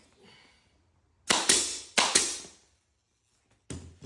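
Pneumatic upholstery staple gun firing four times in two quick pairs, about one and a half seconds in. Each shot is sharp, with a short fading tail, as it drives staples through the cover into the seat's plastic base.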